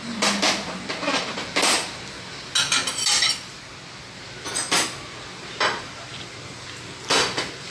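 Ceramic dinner plate and metal cutlery clinking and clattering as a table is cleared after a course: a string of sharp clinks, loudest about three seconds in.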